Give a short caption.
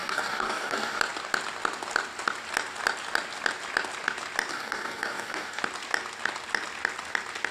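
Crowd applauding.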